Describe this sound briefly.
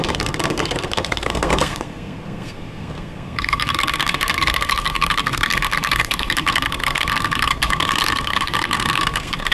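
Fast, continuous typing on an Akko ACR Pro 75 gasket-mount mechanical keyboard fitted with Akko CS Crystal linear switches and PBT double-shot ASA-profile keycaps: a dense run of soft keystroke clacks.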